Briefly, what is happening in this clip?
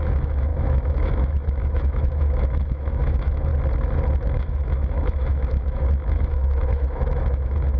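Wind rumbling steadily over a bike-mounted GoPro microphone while cycling, with a steady hum from the moving bicycle above it.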